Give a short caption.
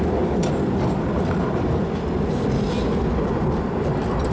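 Trams rolling close by over a junction of tram tracks, their wheels rattling over the rail crossings and points, with a city bus passing too.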